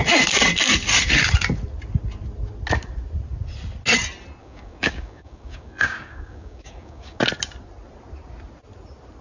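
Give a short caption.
Folding hand saw cutting through a dry branch.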